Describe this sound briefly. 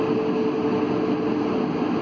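CAF NS-07 rubber-tyred metro train running through a tunnel, heard from inside the carriage: a steady electric motor whine over loud rolling noise.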